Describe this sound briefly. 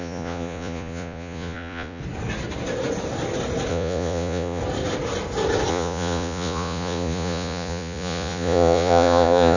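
Freight cars of a long train rolling past close by, wheels clicking steadily over the rails.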